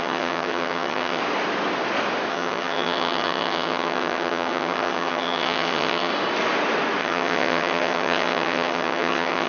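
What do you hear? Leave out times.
Steady running noise and low hum of an electric express train standing at a station platform, its onboard equipment running, with a few brief high beeps.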